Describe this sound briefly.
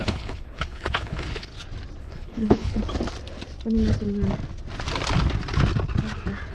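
Goods in a dumpster being rummaged through by hand: cardboard boxes and plastic packaging rustling, sliding and knocking together in a continual run of short clatters, with a voice talking at times.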